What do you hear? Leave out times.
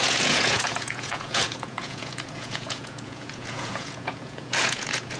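A strand of glass beads clicking and rattling as it is handled and moved: scattered short clicks.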